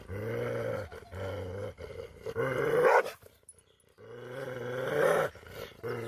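Siberian husky vocalizing in a run of long, low, drawn-out calls, four or five in a row. One rises in pitch and gets louder about two and a half seconds in, followed by a short pause.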